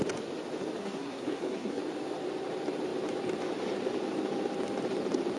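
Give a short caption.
Steady engine and road noise inside a moving shuttle bus, with tyres on a wet road.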